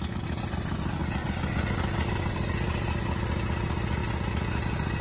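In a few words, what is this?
mower engine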